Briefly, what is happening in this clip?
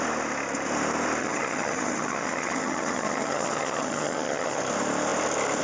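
Lawn-Boy 8233 mower's two-stroke engine running steadily, fitted with a defective solid-state ignition module.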